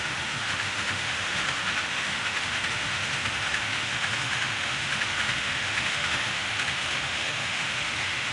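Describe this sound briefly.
KATO N-gauge 205 series model electric trains running on the layout's track: a steady rolling hiss of wheels on rail and motor.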